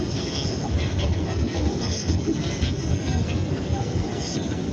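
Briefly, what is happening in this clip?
R68 subway train rolling past on elevated track: a steady rumble of steel wheels on rail, with scattered short high squeals.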